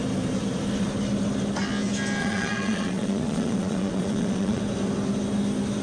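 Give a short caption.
Woodmaster 725 planer running with a steady motor hum while a hardwood board feeds through the cutterhead.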